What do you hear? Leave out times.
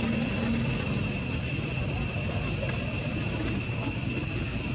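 A steady insect chorus, several high-pitched tones held without a break, over a low rumble.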